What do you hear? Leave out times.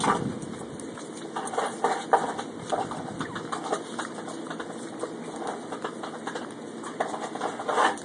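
Tiny Yorkshire terrier puppy suckling at a bottle's nipple: irregular little sucking and smacking clicks that come in bunches.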